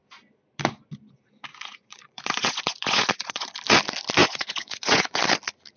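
Silver foil wrapper of a trading-card box being torn open and crinkled by hand, then a clear plastic inner sleeve rustling as the cards come out. A sharp tap about a second in, then dense crinkling for about three seconds.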